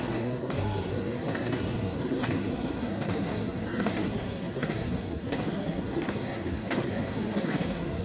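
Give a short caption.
Double-stack intermodal container train rolling past, loud and steady, its wheels clicking over the rail joints.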